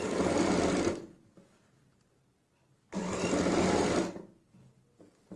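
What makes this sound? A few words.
sewing machine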